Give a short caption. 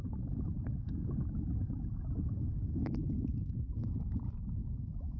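Fast-flowing creek water heard from under the surface.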